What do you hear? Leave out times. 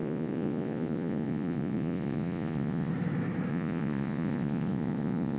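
A procession of motorcycles, largely Harley-Davidson touring bikes, riding past in a steady column: a continuous engine drone whose pitch rises and falls as each bike goes by.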